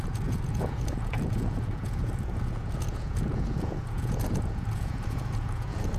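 Wind buffeting the microphone of a handlebar-mounted camera, over a steady low rumble and irregular rattles from a bicycle rolling along a paved street.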